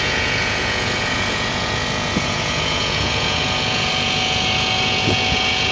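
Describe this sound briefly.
Outdoor unit of an O-General duct split air conditioner running, its three-phase Copeland scroll compressor and condenser fan making a steady mechanical hum.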